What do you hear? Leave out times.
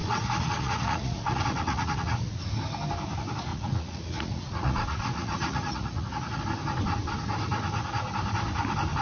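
Graphite pencil hatching on drawing paper: a continuous scratchy rasp of quick back-and-forth strokes, broken by a few short pauses where the pencil lifts.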